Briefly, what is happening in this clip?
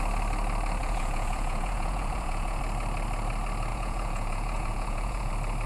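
Heavy recovery truck's diesel engine running steadily under load while towing.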